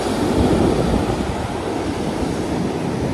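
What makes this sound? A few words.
ocean surf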